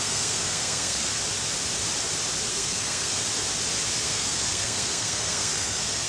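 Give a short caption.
Large river waterfall pouring over rock ledges: a loud, steady rush of falling water with a strong hiss.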